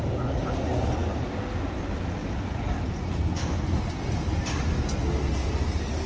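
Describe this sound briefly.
City street traffic: a steady low rumble of vehicles passing along a busy downtown avenue.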